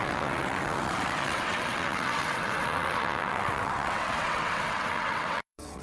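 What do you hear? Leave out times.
Highway traffic going past.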